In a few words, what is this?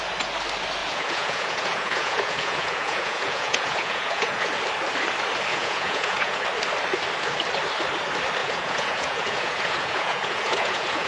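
stream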